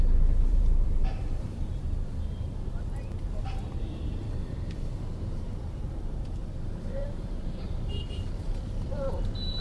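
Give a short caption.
Steady low rumble of a car moving through city traffic, heard from inside the car.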